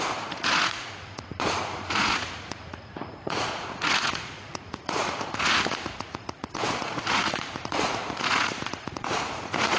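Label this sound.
fireworks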